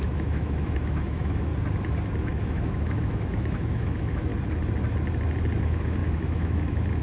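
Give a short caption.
Steady low rumble of a loaded DAF truck-and-trailer's diesel engine and road noise, heard from inside the cab.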